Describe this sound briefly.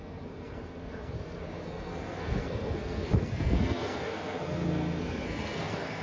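A train moving past on the line.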